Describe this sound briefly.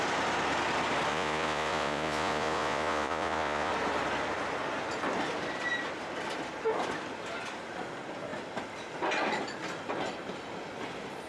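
Class 03 diesel shunter D2170 and its Gardner eight-cylinder engine hauling a freight train past.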